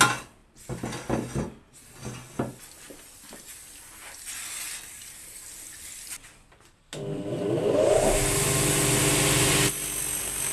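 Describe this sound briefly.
Metal parts of a kerosene stove burner clinking and knocking as they are handled.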